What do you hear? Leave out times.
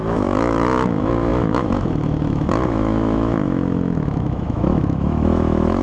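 Kawasaki KLX450R dirt bike's single-cylinder four-stroke engine being ridden, its pitch rising and falling again and again as the throttle opens and closes, with clattering over the bumps.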